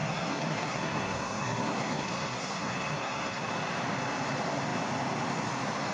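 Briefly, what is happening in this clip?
F/A-18 Hornet's twin General Electric F404 turbofans running at taxi power: a steady jet rush with a constant high whine.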